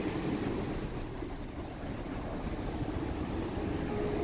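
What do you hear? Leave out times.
Small ocean waves breaking and washing up over the sand at the water's edge.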